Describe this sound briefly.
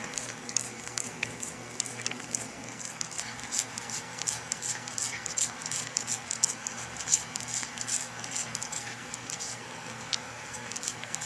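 A cat licking and chewing a pressed catnip ball close up: a steady run of small, quick, soft clicks.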